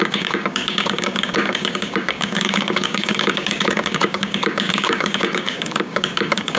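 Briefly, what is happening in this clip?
Rapid, continuous typing on a UTD 360C custom mechanical keyboard with Alpaca V2 linear switches, lubed and filmed, on an aluminium plate with no foam, under GMK keycaps. Dense clacking keystrokes with a couple of short pauses.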